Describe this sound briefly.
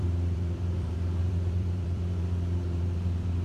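Single-engine Cessna's piston engine and propeller running steadily in flight, heard as a loud, unchanging low drone inside the cabin.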